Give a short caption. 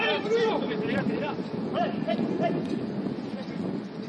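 Footballers' shouts carrying across the pitch.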